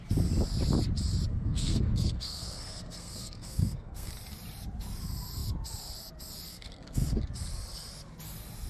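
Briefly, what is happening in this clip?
Aerosol spray-paint can hissing in short and longer bursts, broken by brief stops, as black outline lines are sprayed onto a wall.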